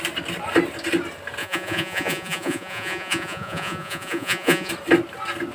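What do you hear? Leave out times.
Wooden hand churner (mathani) twirled back and forth in a steel pot of curd and sugar, making a quick, uneven run of faint clicks, taps and sloshes as the lassi is mixed.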